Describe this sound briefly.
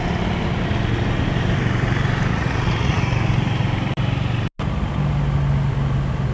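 Steady engine and road noise of a slowly moving vehicle, with a low engine hum.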